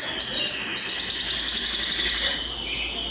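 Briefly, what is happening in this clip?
Belgian canary singing: long runs of fast, high-pitched rolling trills.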